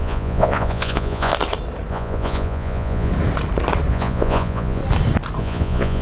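A person chewing food close to the microphone, with irregular mouth clicks and crunches.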